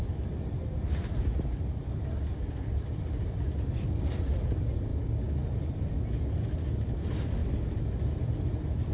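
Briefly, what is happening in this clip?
Cabin sound of a highway bus travelling at speed: a steady low engine and road rumble.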